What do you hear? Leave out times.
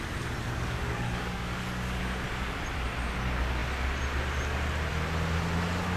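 Distant Victorian Railways R class steam locomotive R711 working hard as it pulls away with a loaded train.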